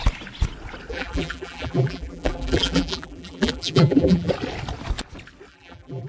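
A hooked bass splashing and thrashing at the water's surface beside a kayak as it is reeled in, with irregular knocks and clicks from the kayak and tackle. The splashing is loudest about three and a half to four and a half seconds in.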